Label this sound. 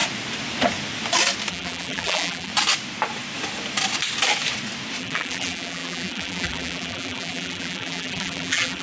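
clicks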